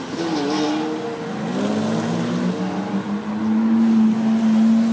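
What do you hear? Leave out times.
Ferrari sports cars, among them an F355, an Enzo and a 458 Italia, driving past one after another, their engines revving up and easing off as they pull away.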